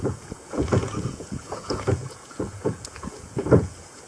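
Water knocking and splashing irregularly against a kayak's hull, with wind on the microphone.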